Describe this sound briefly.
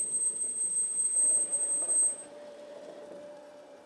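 Small wheeled robot's motors whirring as it drives across the arena floor.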